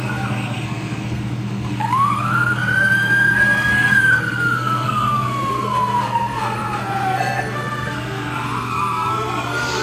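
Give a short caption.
Emergency-vehicle sirens wailing, several overlapping slow rising and falling sweeps with a few quick yelps early on, over a steady low drone of vehicle engines.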